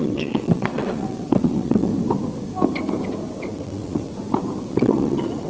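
Tennis rally: sharp pops of racquets striking the ball and the ball bouncing, about once a second, over a low crowd murmur.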